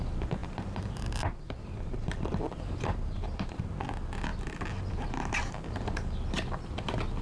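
Plastic wrap on a small cardboard box being picked at and torn by fingers: irregular crinkling and sharp crackling clicks, the loudest about one and a half and two and a half seconds in.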